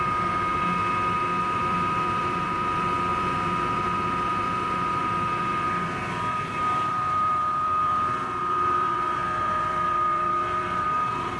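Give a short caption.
Erema RM160E plastic recycling and pelletizing line running: a loud, steady industrial hum with a high-pitched whine held on one note and a few fainter tones above and below it.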